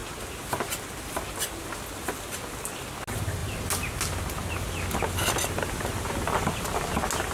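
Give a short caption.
A knife cutting wood ear mushrooms on a wooden chopping board.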